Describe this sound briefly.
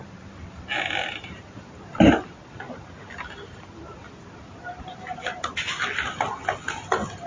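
A spoon stirring and tapping in a small plastic bowl of thick cereal porridge.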